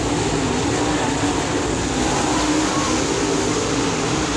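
Dirt late model race cars' V8 engines running hard around the track, several engine notes rising and falling over one another in a steady loud din.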